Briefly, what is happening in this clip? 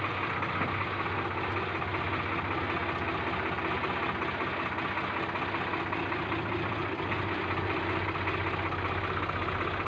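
Swaraj 834 XM tractor's three-cylinder diesel engine idling steadily.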